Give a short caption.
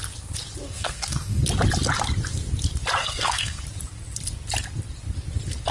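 Hands and bare feet squelching in soft, wet paddy-field mud: irregular wet smacks and sloshes with drips of muddy water.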